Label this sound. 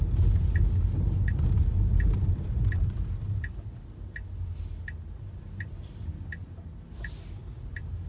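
car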